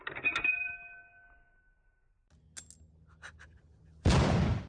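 A brass cartridge case drops onto the concrete shooting bench with a bright metallic ring that fades over about a second. A few faint metallic clicks follow, then a loud gunshot near the end.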